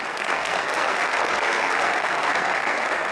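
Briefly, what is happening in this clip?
Audience applauding.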